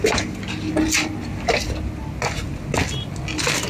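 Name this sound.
footsteps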